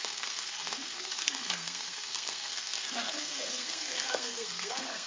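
Asparagus sizzling steadily in a hot frying pan, with scattered crackles as water on the spears spits in the fat.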